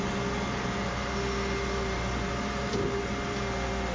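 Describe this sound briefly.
Skid steer loader's engine running steadily, with a whine that shifts slightly in pitch, as its bucket scoops into a pile of sawdust.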